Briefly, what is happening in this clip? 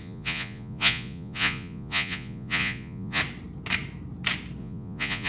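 Pepper grinder being twisted.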